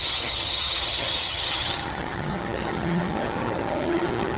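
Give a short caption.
Ikarus 280 articulated bus.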